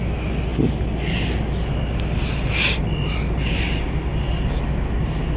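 Steady background hum with faint high-pitched chirping, and a single soft tick about two and a half seconds in.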